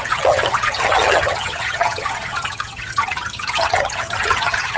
São Miguel-Azores-Portugal, 7 Cidades lake, water on metal gate